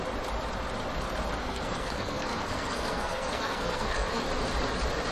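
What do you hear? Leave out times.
Gauge 0 (1:45 scale) model train running along the layout's track: a steady rolling rattle of wheels on rail that grows gradually louder.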